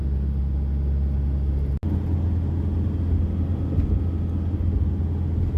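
Heavy truck's engine and road noise heard from inside the cab while driving, a steady low drone. It breaks off for an instant about one and a half seconds in, then carries on at a slightly different pitch.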